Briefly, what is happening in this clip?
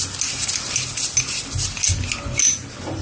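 Rusty steel parts of an old mini bench vise clinking, scraping and knocking irregularly as they are handled and taken apart, with pieces set down on a wooden tabletop.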